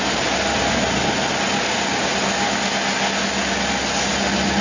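Steady wind rushing over the microphone, loud and unbroken.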